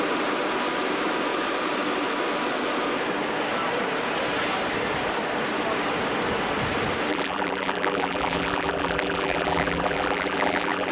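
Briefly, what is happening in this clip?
Locomotives running at a station platform: a steady, noisy drone with a faint high whine.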